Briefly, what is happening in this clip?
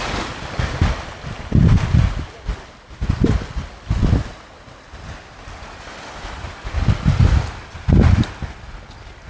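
Wind gusting over the microphone in uneven bursts, over the wash of small waves breaking on a shingle beach.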